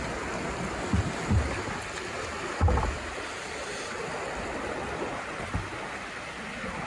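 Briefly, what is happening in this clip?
Shallow creek water flowing steadily over stones.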